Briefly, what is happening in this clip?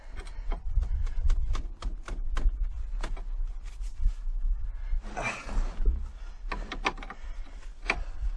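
Irregular metallic clicks and clinks of a wrench being worked on a minivan's tie rod, backing off the jam nut to free the outer tie rod end.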